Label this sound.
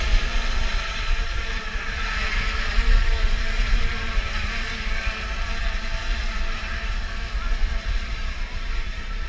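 drone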